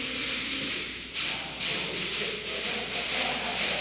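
Caxirolas, plastic hand-held shaker rattles, being shaken by hand, giving a dry, hissing rattle in short, irregular bursts.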